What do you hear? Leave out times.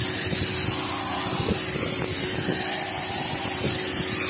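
High-pressure water blaster used for cleaning a boat hull, running steadily: a constant pump hum under a hiss of spray.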